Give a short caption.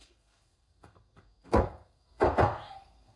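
Heavy wooden thunks.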